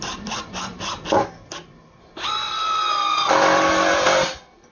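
Makita TD112D 12-volt impact driver driving a screw into meranti wood on its lowest speed setting. A few short clicks come first, then the motor runs with a steady whine for about two seconds. About halfway through, the sound turns harsher as the impact mechanism starts hammering the screw home, then it stops.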